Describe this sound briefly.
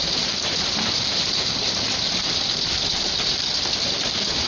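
Hailstorm with rain: a steady, dense hiss of falling rain and hail, peppered with many small sharp ticks of popcorn-sized hailstones striking and bouncing.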